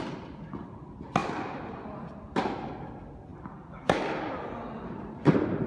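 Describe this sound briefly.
Tennis rally.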